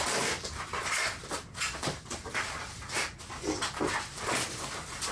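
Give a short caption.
Plastic bubble wrap rustling, crinkling and squeaking in irregular bursts as it is pulled off a glass bottle.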